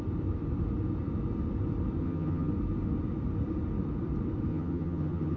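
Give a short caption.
Airbus A320 cabin noise over the wing during landing: steady engine hum with a whine on short final.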